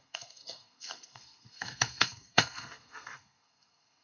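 Small paper advent booklet being handled and opened by hand: a run of rustles and sharp clicks over about three seconds, the loudest clicks in the middle.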